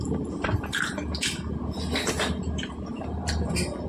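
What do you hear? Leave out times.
A person eating roti and wet vegetable curry by hand and chewing: soft, wet mouth smacks and small clicks at irregular intervals, over a steady low hum.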